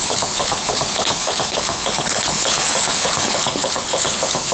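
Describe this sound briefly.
c1920s Stevens Model Dockyard model steam engine running in steam: a faint, fast, even patter of exhaust beats and mechanism, with a few louder clicks.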